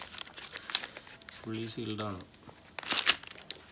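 Plastic courier mailer crinkling and a cardboard parcel box rustling as they are handled, loudest about three seconds in. A short spoken bit falls near the middle.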